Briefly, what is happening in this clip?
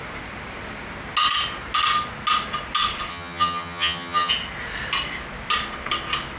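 A spoon knocking and scraping against a blender jar as the last of the blended mango is emptied out.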